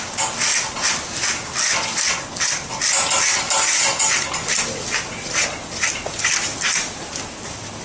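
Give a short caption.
Grooming brush being drawn repeatedly through a dog's long coat, working cleaning powder in and pulling out knots and tangles.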